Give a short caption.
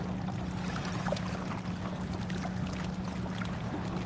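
Small waves lapping and trickling against a rocky lakeshore over a steady low hum, with scattered small ticks.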